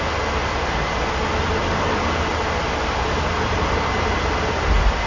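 1992 Dodge Stealth's 3.0 V6 engine idling steadily; the car came in for a rough idle that the mechanic puts down to a faulty engine computer. A single dull thump about five seconds in.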